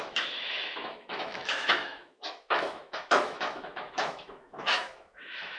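Irregular knocks, clunks and scrapes from a clothes dryer's sheet-metal cabinet being pushed and worked by hand while trying to line up a screw.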